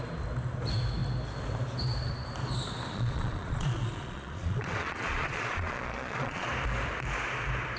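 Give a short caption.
Table tennis: the plastic ball clicking off the table and the players' rubber bats as points are played, with brief high pings from the ball.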